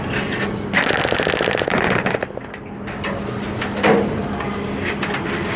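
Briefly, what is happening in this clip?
Budgerigar chicks giving raspy, rapidly pulsed begging calls in two bursts.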